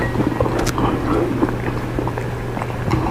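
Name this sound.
chewing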